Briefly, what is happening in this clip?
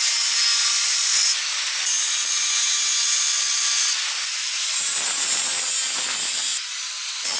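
Angle grinder with a thin cut-off disc cutting through aluminium channel.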